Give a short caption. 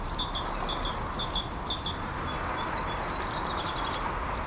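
Small garden birds chirping in three quick runs of repeated high notes, over a soft steady outdoor hiss.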